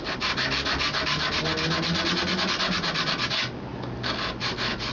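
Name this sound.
sandpaper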